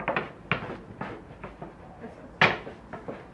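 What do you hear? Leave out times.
Long, thin wooden rolling pins rolling out baklava dough on a wooden board: irregular clacks and knocks of wood on wood.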